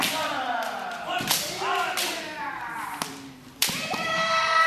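Kendo sparring: sharp clacks of bamboo shinai striking, mixed with loud kiai shouts from several fencers; after a strike near the end one fencer lets out a long, held kiai.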